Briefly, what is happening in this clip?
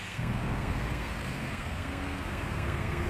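Steady rain hissing down.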